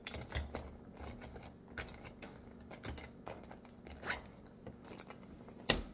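Small, irregular clicks and taps of lipstick tubes and cosmetic containers being handled with long acrylic nails and packed into a zippered makeup pouch, with one sharper knock about five and a half seconds in.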